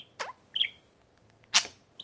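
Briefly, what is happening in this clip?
Pet budgerigars chirping in short, scattered chirps, some gliding up or down, with several sharp clicks or taps among them.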